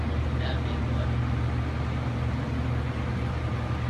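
A steady low mechanical hum with a hiss over it, like a motor running.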